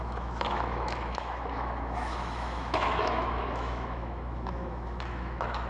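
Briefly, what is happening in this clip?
Ice hockey rink sounds: skate blades scraping across the ice and several sharp clacks of puck and sticks.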